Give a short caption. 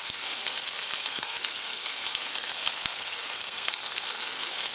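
Sliced steak strips sizzling in a hot, oiled stainless steel skillet.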